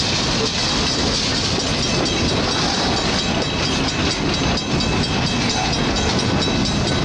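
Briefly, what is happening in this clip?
Freight train of boxcars rolling past close by.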